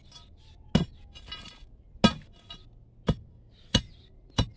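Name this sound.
digging tool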